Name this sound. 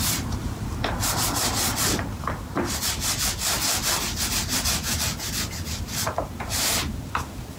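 paint application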